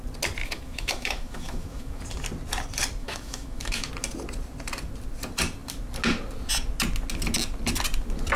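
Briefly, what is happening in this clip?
Hands working sealed lead-acid battery cases and insulated spade connectors: a steady run of small plastic clicks and taps as the cables are pushed onto the terminals.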